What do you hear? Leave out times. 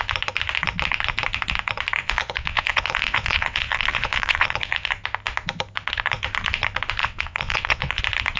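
Owlab Spring mechanical keyboard with Akko Cream Blue V3 Pro switches on a polypropylene plate, with plate, PE and lower case foams, being typed on fast in a steady stream of keystrokes.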